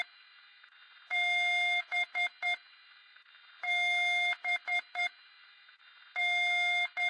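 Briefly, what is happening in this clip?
Computer speaker beeping in a repeating pattern.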